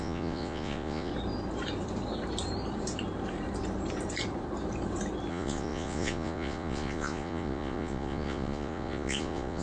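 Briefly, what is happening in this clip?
Eating chicken biryani by hand: fingers picking and tearing at fried chicken drumsticks with faint clicks and crackles, and biting and chewing, over a steady low hum.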